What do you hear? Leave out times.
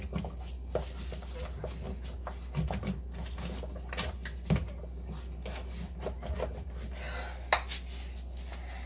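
Scattered clicks and knocks of a range power cord's plug being handled and pushed into a 240-volt range receptacle, over a steady low hum.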